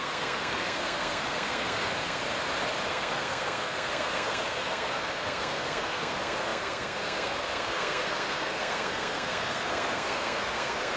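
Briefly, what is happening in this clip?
Mountain creek rushing steadily over boulders and small cascades.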